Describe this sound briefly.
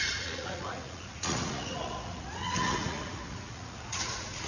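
Badminton rally in a large hall.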